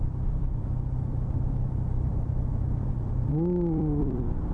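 Motorcycle engine running steadily under the low rumble of wind and road noise while riding. About three and a half seconds in its tone rises briefly, then falls away.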